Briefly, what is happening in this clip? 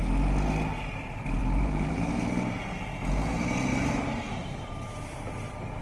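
Garbage truck's diesel engine revving over and over, each rev rising and falling in pitch.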